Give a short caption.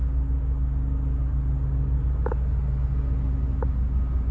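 A steady low hum with a few faint, sharp clicks scattered through it.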